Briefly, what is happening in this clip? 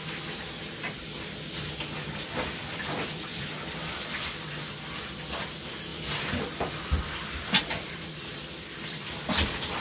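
Handheld shower sprayer running, a steady hiss of water spraying onto a wet dog's coat and into a bathtub.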